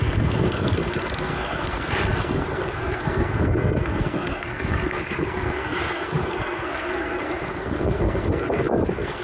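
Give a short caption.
Wind rushing over a smartphone's microphone while riding a bicycle, with the rumble of the tyres on the road and a few sharper knocks.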